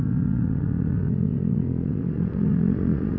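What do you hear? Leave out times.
Yamaha sport motorcycle's engine running steadily while the bike rides along at low speed in traffic.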